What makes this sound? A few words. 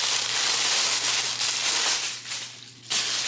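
plastic bag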